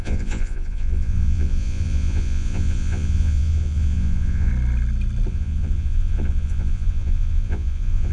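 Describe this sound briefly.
Wind rumbling on the microphone and water sloshing against an inflatable boat, with scattered knocks.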